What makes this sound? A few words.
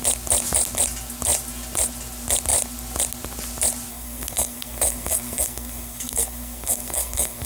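phone typing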